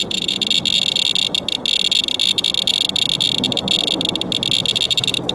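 Radalert Inspector Geiger counter's audio clicking so fast that the counts run together into a steady, high chirping buzz with brief breaks, stopping near the end. The count rate is high: the wipe of rainwater reads about 1.06 mR/hr, roughly 100 times background.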